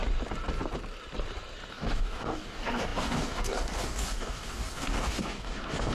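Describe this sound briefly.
Mountain bike rattling down a rough trail: tyres on dirt and stones with a dense run of clicks and knocks from the bike, over a steady low rumble.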